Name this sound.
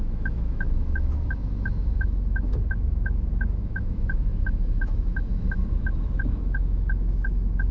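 turn signal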